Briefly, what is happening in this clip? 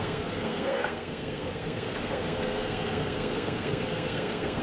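Gas wok burner running at high flame under a wok of frying fish, a loud, steady noise with the oil sizzling.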